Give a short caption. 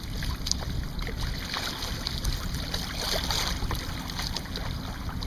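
Wind buffeting the microphone in a steady low rumble, over choppy water lapping at a kayak, with a few splashes of paddle strokes.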